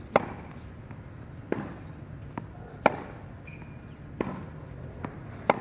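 Tennis racket strings striking the ball on forehand groundstrokes, a sharp pop about every second and a half, five times, with a couple of fainter ticks from the ball in between.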